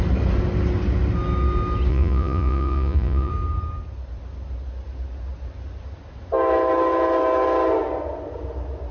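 A yellow track-maintenance machine's back-up alarm beeping steadily, about one beep a second, over its engine running, fading out about four seconds in. Then comes a single train horn blast, several notes sounding together, held for about a second and a half.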